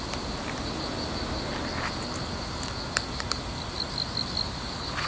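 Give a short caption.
Crickets chirping in a steady, fast-pulsing high trill, faint and constant, with a few scattered faint clicks.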